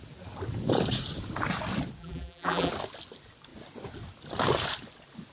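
Water slapping and splashing against the hull of a small fishing boat in a series of uneven surges, the loudest about a second in and near the end.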